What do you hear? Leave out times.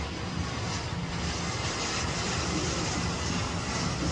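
Jet airliner on final approach, its engine noise swelling into a loud hiss as it passes close overhead.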